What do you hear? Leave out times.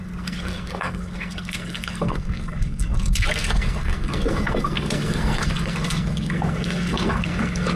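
Water sloshing and trickling.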